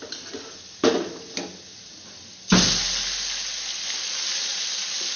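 A few light knocks, then about two and a half seconds in marinated meat goes into the hot oil and fried onions in a metal kadai and starts sizzling loudly, a sudden onset that then holds steady.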